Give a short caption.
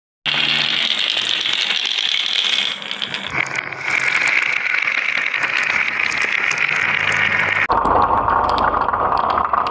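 Glass marbles rolling and clacking down a wavy wooden marble-run track, a dense rattle of clicks over a steady rolling hum.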